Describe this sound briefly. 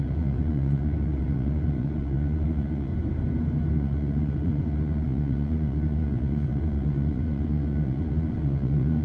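Steady cabin noise of a jet airliner in flight, heard from a window seat over the wing: engine drone and rushing air, mostly a low rumble, with a faint steady high whine above it.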